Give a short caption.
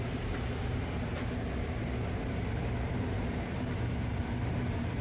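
Steady machine hum with low drone tones from a powered-up Yang SMV-1000 CNC vertical machining center idling.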